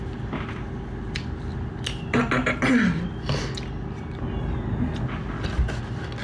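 A short nonverbal sound from a person's voice about two seconds in: several quick pulses ending in a falling tone. Quiet room tone with light handling clicks around it.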